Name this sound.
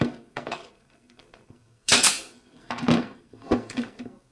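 tools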